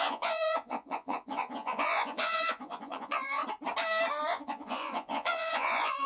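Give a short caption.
A flock of chickens clucking and squawking in a rapid, unbroken chorus of overlapping calls.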